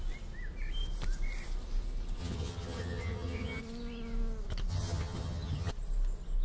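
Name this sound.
insect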